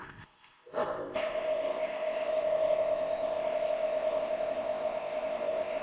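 A household appliance motor running steadily: an even whooshing hiss with a constant mid-pitched whine. It starts about a second in and cuts off suddenly near the end.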